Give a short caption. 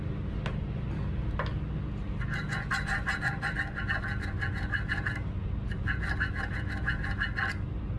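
Thin flat file rasping back and forth on the barbs of a stainless steel fish-slingshot arrow point clamped in a vise, smoothing the barb edges. The filing comes in several runs of rapid strokes with short pauses between them.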